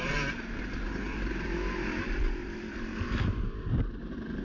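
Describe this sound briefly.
Off-road racing engine under hard, constantly changing throttle, its pitch rising and falling over and over.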